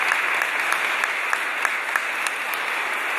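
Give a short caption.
Audience applauding.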